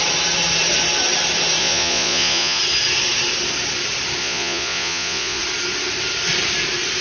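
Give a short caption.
Double scissor parking lift lowering under hydraulic release.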